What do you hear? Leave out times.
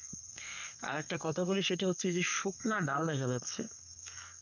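A steady, high-pitched drone of insects, crickets or cicadas, chirring throughout.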